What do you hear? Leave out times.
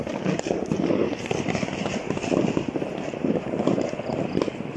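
Many distant fireworks and firecrackers going off at once.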